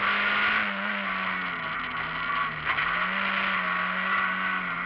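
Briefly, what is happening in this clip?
Rally car engine heard from inside the cabin, driven hard, its revs held high and dipping and recovering again and again through the stage, over loud road noise.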